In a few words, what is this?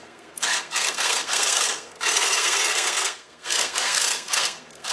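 drill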